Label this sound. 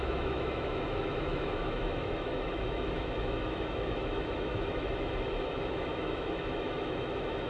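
CB radio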